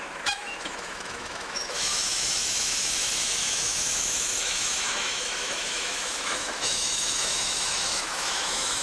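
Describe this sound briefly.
Isle of Man Railway No. 4 Loch, a Beyer Peacock 2-4-0 tank locomotive, moving off slowly with steam blowing from around its cylinders, a loud steady hiss.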